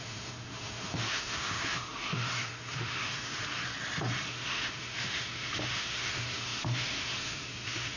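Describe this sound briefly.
Ground beef sizzling in a hot skillet while a plastic meat chopper breaks it up, scraping through the meat.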